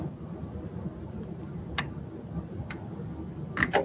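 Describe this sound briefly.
A few scattered, faint clicks over low room noise.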